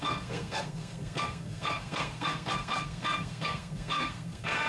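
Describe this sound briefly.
Canon MG3500-series inkjet printer printing a page.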